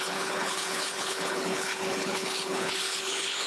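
Vacuum cleaner running steadily at one even pitch, its nozzle sucking leftover coffee grounds out of the burr chamber of a Rancilio Kryo 65 espresso grinder.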